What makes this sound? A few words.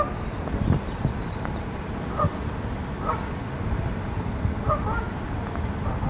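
water bird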